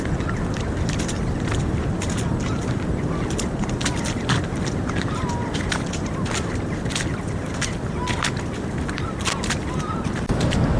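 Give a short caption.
Footsteps scuffing and clicking over wet rock and stones, over the steady wash of surf breaking offshore.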